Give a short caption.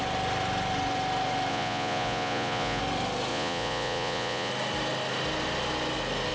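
Kawasaki engine of an MTD Pro 48-inch walk-behind mower running steadily.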